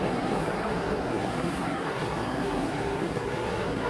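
New York City Subway R160A-1 train pulling out of the station into the tunnel: a loud, steady rumble of the cars on the track.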